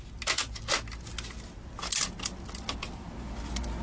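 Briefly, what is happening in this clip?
Irregular sharp metallic clicks and clinks, several in quick clusters, from a thin steel exhaust manifold gasket being handled against the exhaust studs on the cylinder head.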